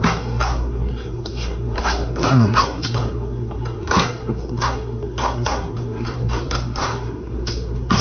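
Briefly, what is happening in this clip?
A person eating by hand and chewing, with many small irregular mouth clicks and smacks, a few louder ones, over a steady low hum.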